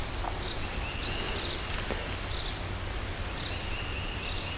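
Steady high-pitched drone of insects in the waterside trees, with a fainter pulsing chirp beneath it and a single faint tick about two seconds in.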